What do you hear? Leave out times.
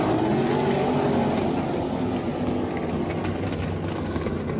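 A pack of 360 winged sprint cars' V8 engines running around the dirt oval.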